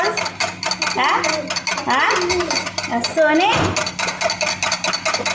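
Wire whisk beating warm milk in a glass bowl to froth it, its wires clicking fast against the glass, several strokes a second. A few short squeaky glides rise and fall in between.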